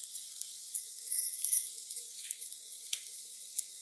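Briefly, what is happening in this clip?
Mustard seeds, cumin and dals sizzling and crackling in hot oil in a small tempering pan.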